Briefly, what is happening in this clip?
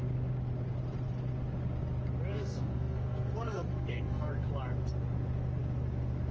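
Semi truck's diesel engine running steadily at highway cruising speed, heard from inside the cab as an even low drone.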